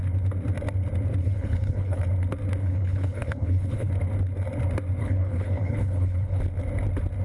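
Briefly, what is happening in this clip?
Steady, loud rumble of a bicycle ride picked up by a seat-post-mounted GoPro Hero 2 in its housing: tyres rolling on pavement, frame vibration and wind on the camera, unbroken throughout.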